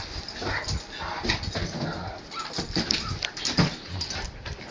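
Great Dane whimpering at a Zhu Zhu toy hamster, with scattered short knocks and scrapes as it paws and noses around.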